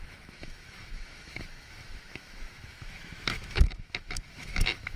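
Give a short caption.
Wind buffeting the microphone, with waves washing against the breakwater rocks, while walking on a concrete breakwater; a few sharp knocks stand out now and then.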